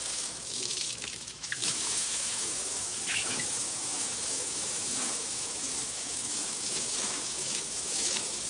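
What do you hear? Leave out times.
Garden hose spraying water onto wet deck boards.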